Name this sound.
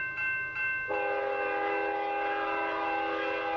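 train horn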